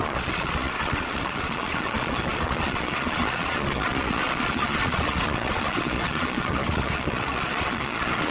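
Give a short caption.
Passenger train coach running along the track, heard from aboard: a steady rush of wheels on rails and air.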